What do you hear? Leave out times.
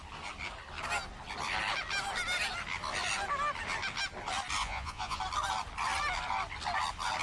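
A flock of flamingos calling in a dense chorus of overlapping honks.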